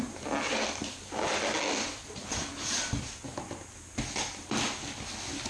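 Cardboard shipping box being cut open with a knife and handled: irregular scuffing and rustling of cardboard and packing tape, with a few sharp knocks as the box is tipped and turned over.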